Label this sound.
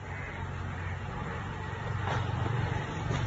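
birds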